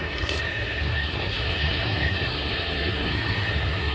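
Distant jet airliner's engines on the runway: a steady rumble and hiss with a thin high whine.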